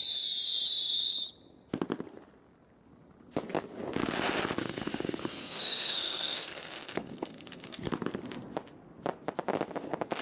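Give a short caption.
Dominator Sky High (DM558) 500-gram firework cake firing: a string of shots and bursts, with stretches of dense crackling.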